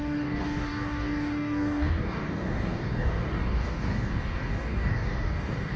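Steady machine hum from the slingshot ride's equipment, which cuts off with a click a little over one and a half seconds in, over a constant low outdoor rumble.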